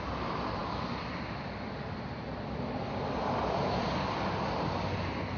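Steady outdoor traffic noise that swells a little in the middle.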